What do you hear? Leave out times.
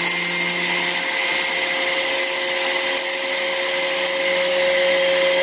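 Sujata electric mixer grinder switched on with a click, its motor running steadily with a whine as it grinds a dry mix of rice, coarse wheat flour and semolina in its steel jar.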